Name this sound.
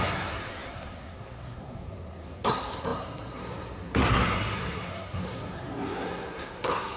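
basketball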